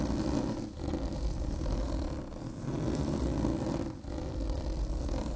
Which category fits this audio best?
Sound effects > Objects / House appliances